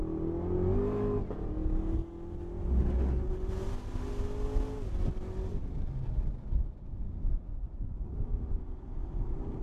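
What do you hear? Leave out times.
Camaro ZL1's supercharged V8 being driven hard around a track. The engine note climbs under full throttle and drops back several times as the car accelerates, shifts and slows for corners.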